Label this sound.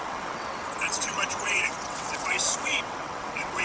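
bird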